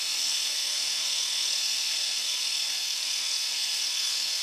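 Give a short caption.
Small brushed DC motor driving a fan load, running with a steady high whine and air noise.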